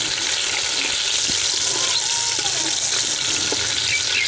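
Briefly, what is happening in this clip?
Butter melting and sizzling in a hot aluminium wok, pushed around with a wooden spatula: a steady frying hiss with small crackles.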